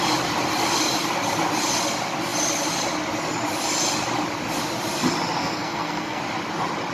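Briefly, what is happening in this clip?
MTR M-Train running through a tunnel, heard from inside the car beside the doors.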